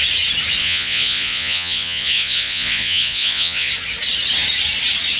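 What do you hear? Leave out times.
A flock of budgerigars chattering together without pause, a steady high-pitched twittering of many birds at once.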